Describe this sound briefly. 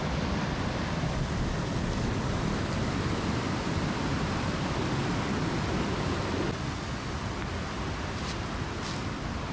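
Waterfall pouring steadily.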